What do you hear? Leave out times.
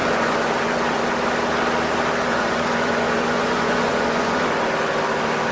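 Light aircraft's piston engine and propeller running steadily under power, heard from inside the closed cockpit canopy during aileron rolls. The engine note shifts slightly a few times.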